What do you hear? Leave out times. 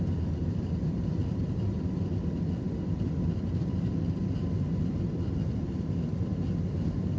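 Airbus A321 cabin noise during the climb after take-off: a loud, steady low rumble of the engines and airflow.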